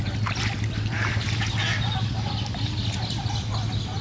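Pond water splashing and trickling as a man wades waist-deep and works his hands through the water, with a few short clicks, over a steady low hum.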